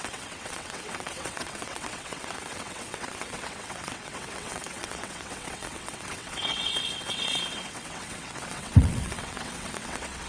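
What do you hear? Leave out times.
Steady rain falling, a fine patter of many drops.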